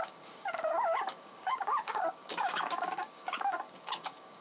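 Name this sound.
animal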